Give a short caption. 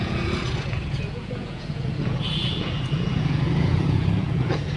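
Small motorcycle engine running at low speed, its note rising and falling as the bike is ridden slowly around a tight test course.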